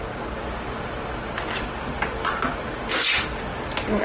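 Makeup items being handled on a desk: a few light clicks and taps about halfway through, then a short loud hissing rush about three seconds in, over quiet room tone.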